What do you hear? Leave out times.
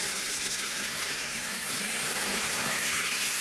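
Bachmann N scale DDA40X locomotive, shell off, running on its 3D printed replacement axle gears.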